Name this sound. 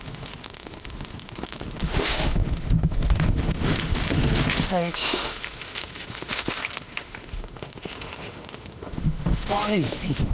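campfire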